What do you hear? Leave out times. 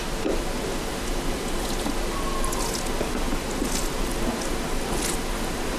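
Fingers squishing and mixing rice with fish curry on a plate, with faint small wet clicks.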